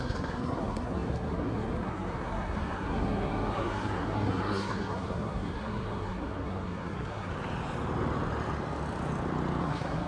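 Highway traffic going past: a steady road noise with low engine hum that swells as vehicles pass, about three and a half seconds in and again near the end.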